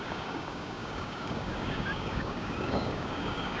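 Wind buffeting the microphone in a steady, gusty rumble, with small waves splashing on choppy water.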